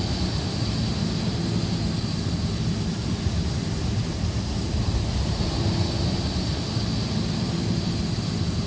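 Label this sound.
machine noise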